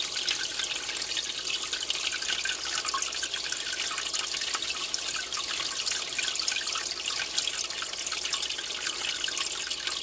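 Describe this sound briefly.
Aquarium water trickling and bubbling steadily, a constant fine splashing with a crackle of tiny drips.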